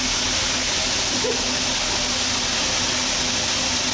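Steady hiss of a waterfall's spray and falling water close at hand, with a faint steady hum of the boat's engine underneath.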